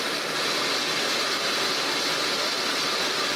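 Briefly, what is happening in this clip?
Steady, loud jet-turbine rush and whine of aircraft on a flightline.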